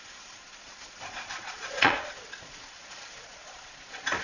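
Orange pieces sizzling steadily in a hot electric skillet. Two sharp knocks, about two seconds in and near the end, come from a knife cutting oranges on a cutting board.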